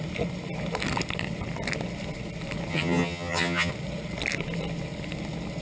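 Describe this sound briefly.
Dishwasher rinse cycle heard from inside the tub: water jets from the spinning spray arm spatter irregularly against the racks and camera over the steady hum of the pump.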